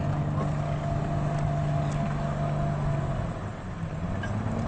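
Boat engine running steadily at sea. Its note dips briefly about three and a half seconds in, then returns a little higher.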